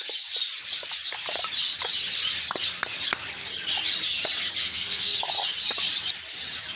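A colony of budgerigars chattering and chirping continuously, with scattered sharp clicks and crackles of a sealed grit tub's packing being opened by hand.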